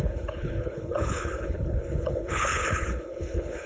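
Gusty wind buffeting the phone's microphone, with cloth prayer flags flapping in it.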